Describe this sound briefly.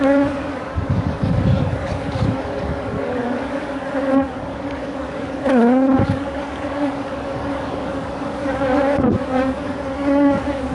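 Honey bees buzzing in a steady, pitched hum from an open hive full of bees. Now and then a single bee flies close past.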